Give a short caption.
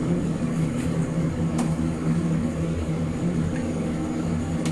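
A pot of water at a rolling boil on the stove: a steady low hum and rush, with a few faint clicks.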